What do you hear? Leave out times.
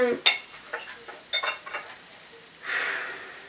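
Metal knife and fork clicking and scraping against a ceramic plate while cutting fruit.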